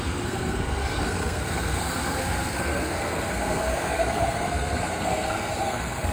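Sanyo Electric Railway electric train pulling out of the station, its traction motors whining and rising steadily in pitch as it accelerates over a low running rumble.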